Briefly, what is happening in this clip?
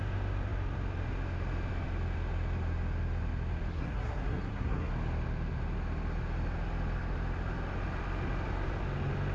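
Steady low rumble of a motor vehicle's engine and road noise, unbroken and even in level.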